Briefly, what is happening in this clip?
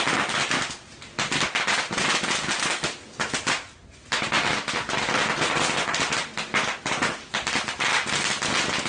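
Bubble wrap popping in rapid-fire runs under the wheels of a roughly 300-pound electric wheelchair, like a machine gun or a string of firecrackers.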